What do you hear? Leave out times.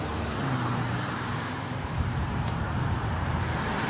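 A motor vehicle driving past on the street.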